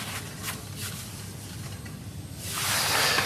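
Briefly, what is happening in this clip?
Soft rustling of clothing as two people hug.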